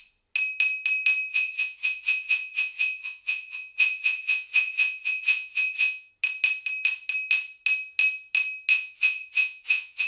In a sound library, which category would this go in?
Sound effects > Other